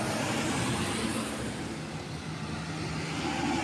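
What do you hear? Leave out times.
Tractor engine and road rumble as a green John Deere tractor drives past and away.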